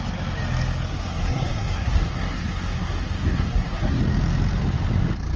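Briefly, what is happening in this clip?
Mahindra 575 tractor's diesel engine running steadily as it hauls a loaded mud trolley.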